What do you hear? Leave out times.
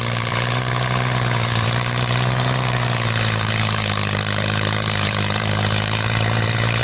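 Engine of a homemade tracked soil carrier running with a steady chug.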